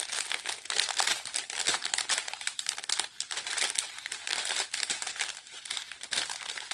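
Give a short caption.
Small clear plastic bags of round diamond-painting drills crinkling and crackling as they are handled and turned, an irregular run of many small crisp clicks.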